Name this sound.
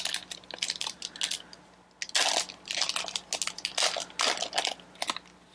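foil wrapper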